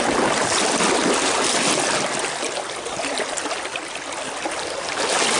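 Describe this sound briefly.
Shallow river current rushing and rippling over stones.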